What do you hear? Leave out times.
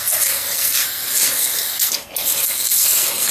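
Aerosol can of foaming engine degreaser spraying.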